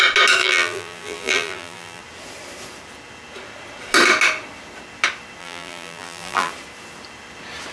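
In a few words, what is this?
tire iron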